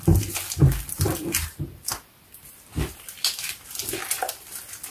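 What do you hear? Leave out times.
Sticky black slime made from shoe cream, glue, shaving foam and liquid detergent, stretched, torn and squeezed by hand in a glass bowl, giving many small crackles, snaps and squelches.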